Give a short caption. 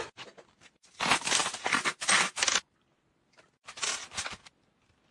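Copper pennies clinking and rattling in a plastic cup, in three short bursts with quiet gaps between.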